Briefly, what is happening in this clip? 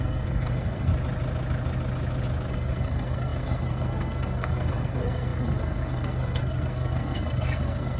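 A vehicle engine idling steadily, a low hum that runs throughout, with scattered small clicks over it.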